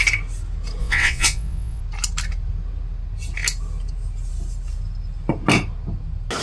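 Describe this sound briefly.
Unboxing handling noise.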